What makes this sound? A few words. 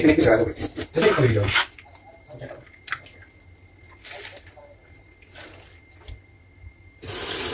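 water tap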